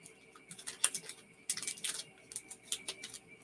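Scattered light clicks and crackles in three or four short clusters, the sound of small items or wrapping being handled, over the faint steady hum of an air conditioner.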